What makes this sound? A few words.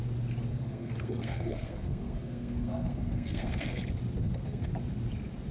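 trolling motor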